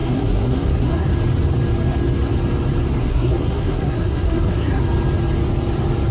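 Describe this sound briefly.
Street traffic heard through a vehicle window.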